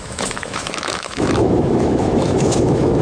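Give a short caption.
Thunderstorm rain pattering densely.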